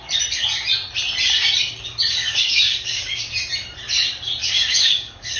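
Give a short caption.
Lovebirds chattering: a continuous stream of rapid, high-pitched chirps and squawks with only brief pauses.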